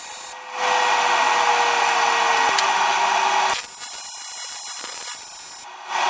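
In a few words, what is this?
TIG welder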